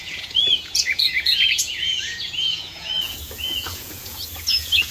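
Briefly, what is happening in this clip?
Songbirds chirping and singing, with several rapid trills now and then, over a steady low hum.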